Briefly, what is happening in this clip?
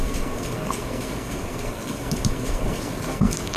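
Scattered clicks from a desktop computer's controls as a web page is browsed.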